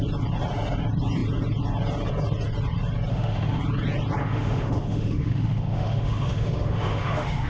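Cruiser motorcycle engine running steadily at road speed, a loud continuous rumble.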